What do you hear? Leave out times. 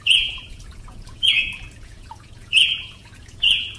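Brazilian tanager (Ramphocelus bresilius) calling.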